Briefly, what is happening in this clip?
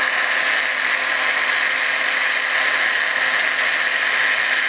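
Small mains-powered rotary tool running at high speed as its cutter works into brass inlay, a steady high whine.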